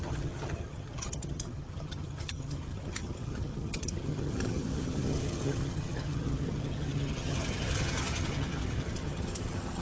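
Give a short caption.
Wind rushing over the microphone of a camera worn by a cyclist riding a mountain bike along a road, with scattered sharp clicks and rattles.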